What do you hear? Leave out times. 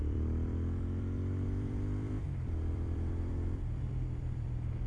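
Royal Enfield Continental GT 650's parallel-twin engine accelerating hard through the gears.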